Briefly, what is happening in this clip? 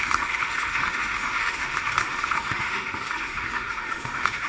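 Chunks of marinated fish deep-frying in hot oil in a steel pot.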